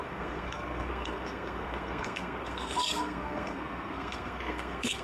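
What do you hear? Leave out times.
Table-side eating sounds: scattered light clicks of a fork against a plate and food being handled.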